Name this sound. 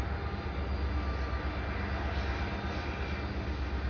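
locomotive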